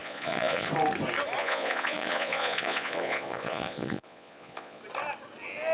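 Several voices of football players and coaches shouting and calling over one another on the field. The sound drops off abruptly about four seconds in, leaving a few quieter, scattered calls.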